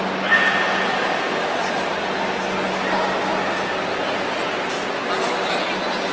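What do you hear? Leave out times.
Steady chatter of a large crowd in a big hall.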